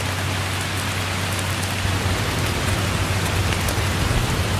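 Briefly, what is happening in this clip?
Steady rain falling on tall grass and the leaves of a bushy tree, a dense patter of drops.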